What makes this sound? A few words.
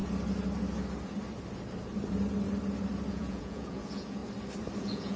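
truck engine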